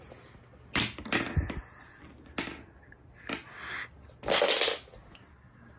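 Handling noise: a scattered run of knocks, bumps and short rustles as toys and fabric are moved about, the loudest a rustling thump about four and a half seconds in.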